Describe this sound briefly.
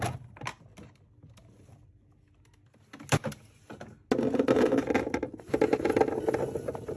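Small round fruit poured into clear plastic fridge bins: cherry tomatoes and blueberries clattering and rolling across the plastic. Between the pours there are sharp knocks and clacks from the bins being handled.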